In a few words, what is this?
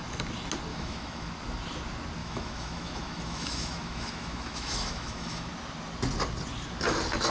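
wooden puzzle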